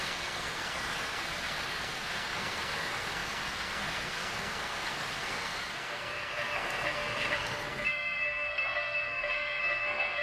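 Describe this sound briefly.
O-gauge model trains rolling past on the layout track: a steady rolling rumble and clatter of wheels on rail.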